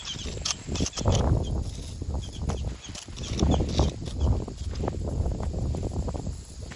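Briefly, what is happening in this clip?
Irregular scratching and scraping of a wire-loop clay carving tool cutting grout lines into a soft cement rock-pattern facing, in short strokes, over a low uneven rumble.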